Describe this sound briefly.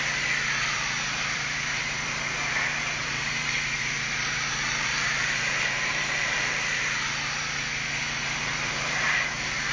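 Pressure-washer wand blasting water onto a brick wall: a loud, steady hiss that swells and shifts as the spray sweeps across the bricks, over a steady engine hum.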